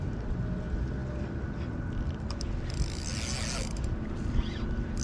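Shimano Vanford spinning reel being wound in during a lure retrieve, its gears whirring and clicking, over a low steady rumble, with a brief hiss about two and a half seconds in.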